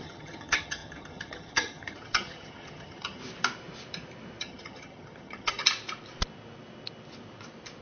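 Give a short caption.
Screws being driven with a hand screwdriver into the plastic centre plate of an electric iron.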